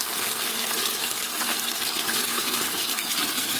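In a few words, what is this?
pouring water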